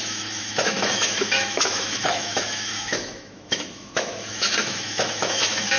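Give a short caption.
Automatic wooden clothespin and spring assembling machine running.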